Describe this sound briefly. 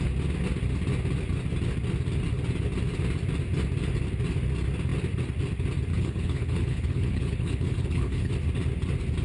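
Alcohol-burning 532 cubic-inch big-block Chevrolet V8 in a 1940 Willys drag car.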